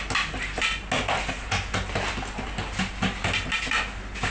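Hands patting and pressing an oiled ball of msemen dough flat on a glazed terracotta dish: an irregular run of short, soft wet slaps and taps.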